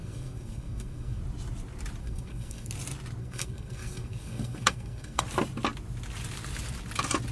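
Coiled woven baskets being handled and set down: soft rustling and scraping with a few sharp taps, the clearest in the second half.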